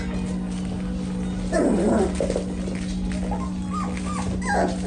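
Mini goldendoodle puppies whimpering and yipping: a burst around two seconds in, then a run of short high whines near the end.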